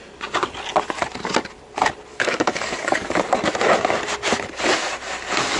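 Cardboard box of a new cabin air filter being opened and handled: a few sharp clicks and taps, then crinkling and rustling as the pleated filter is slid out of its packaging.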